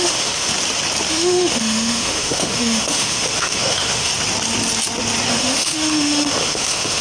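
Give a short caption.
Banana stem being peeled apart by hand, with a few sharp cracks and snaps as the sheaths split, over a steady high hiss. Faint pitched sounds glide up and down in the background.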